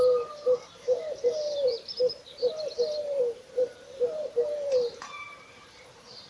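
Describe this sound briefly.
Birds calling and singing.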